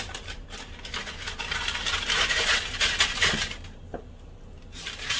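A sheet of plastic wrap crinkling and rustling as it is pressed and smoothed into an air fryer basket by hand. About four and a half seconds in, there is a short hiss of an aerosol olive-oil cooking spray.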